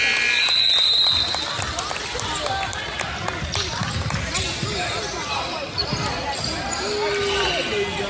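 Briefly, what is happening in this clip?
Basketball game sounds on a hardwood gym court.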